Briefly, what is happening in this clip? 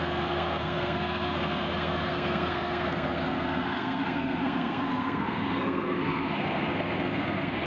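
Crawler combine harvester running steadily under load, its engine and machinery giving a constant drone with a few steady whining tones.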